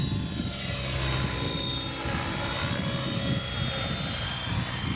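Align T-REX 700E electric radio-controlled helicopter in flight: steady rotor noise with a high drivetrain whine running through it.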